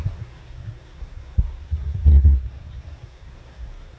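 Camera handling noise: irregular low, dull thumps and rumble as the camcorder is swung around, the loudest a little past the middle.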